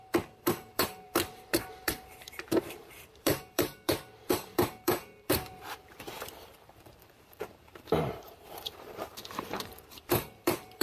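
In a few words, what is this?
battery terminal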